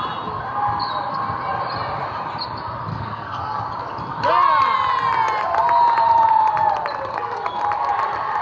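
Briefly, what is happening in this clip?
Indoor volleyball in a large, echoing hall: steady crowd chatter with shoe squeaks and ball contacts.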